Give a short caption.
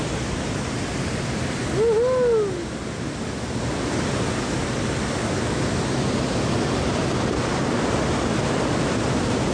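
Steady rush of a fast mountain river and waterfall.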